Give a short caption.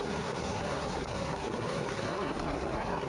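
IŻ two-stroke motorcycles riding in a column on the road, engines running steadily at cruising speed, mixed with wind rush on the microphone.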